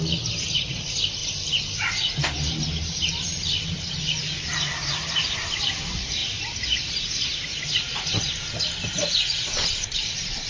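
Many small birds chirping at once, a dense run of quick high chirps overlapping throughout, with a faint low hum underneath in the first half.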